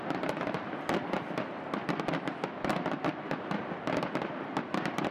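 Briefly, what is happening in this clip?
Aerial fireworks display.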